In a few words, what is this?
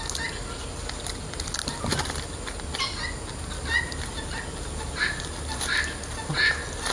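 chicken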